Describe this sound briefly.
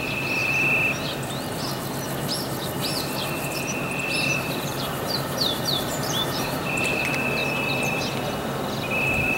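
Birds calling outdoors.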